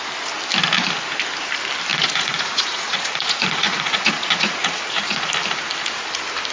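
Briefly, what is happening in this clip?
Two cats eating meat treats from small plates: a busy, irregular run of wet clicks, smacks and crunches from chewing and licking.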